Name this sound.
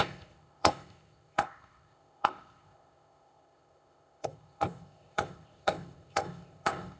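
hammer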